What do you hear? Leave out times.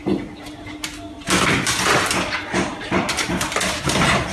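Husky puppy whimpering and giving short yips as it plays, mixed with quick clicks and scuffling knocks.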